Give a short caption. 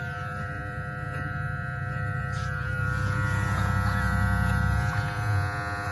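Furrykid cordless pet clippers running with a steady electric hum as they trim the fur on a standard poodle's paw.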